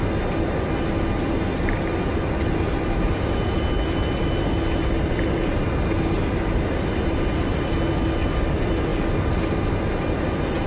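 Jet airliner's cockpit noise while rolling on the ground after landing: a steady rumble with a constant hum running through it.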